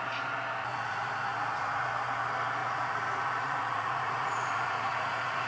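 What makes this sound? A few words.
model train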